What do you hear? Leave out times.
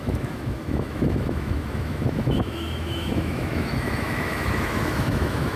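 Motorcycle engine running steadily under way through city traffic, with road and wind noise.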